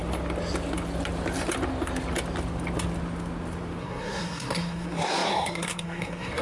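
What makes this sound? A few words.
hand truck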